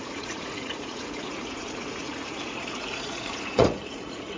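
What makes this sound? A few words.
washing machine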